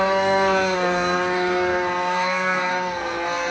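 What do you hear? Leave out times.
Force .46 two-stroke glow engine of a radio-controlled Yak 54 model plane in flight.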